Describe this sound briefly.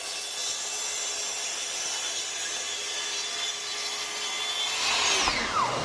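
Festool plunge-cut track saw.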